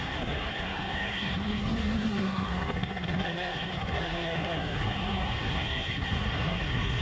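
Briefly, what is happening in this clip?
Shifter kart's 125 cc two-stroke engine at racing speed, its pitch rising and falling repeatedly as the driver accelerates, shifts and brakes through the corners, with the engines of other karts just ahead mixed in.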